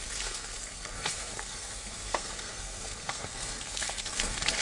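Mountain bike rolling along a damp dirt trail, its tyres crackling over twigs and leaves with irregular ticks and rattles, a louder cluster near the end, over a steady low rumble.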